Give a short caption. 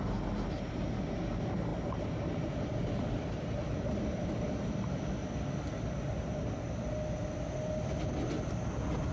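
Toei Shinjuku Line train running, heard from inside the passenger car: a steady low rumble of wheels and running gear.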